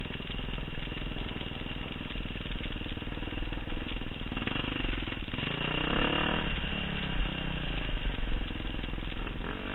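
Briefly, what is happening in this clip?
Dirt bike engine heard from the rider's own machine, revving up and down with the throttle as it rides a rough trail. The pitch rises and falls repeatedly.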